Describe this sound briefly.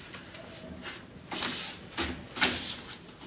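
Newspaper rustling and crinkling as sheets are spread and smoothed by hand in a brooder's droppings tray, with a few short knocks.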